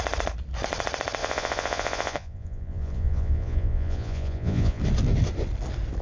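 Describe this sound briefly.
Airsoft electric gun firing full-auto bursts.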